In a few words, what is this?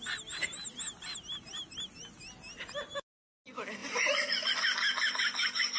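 laughter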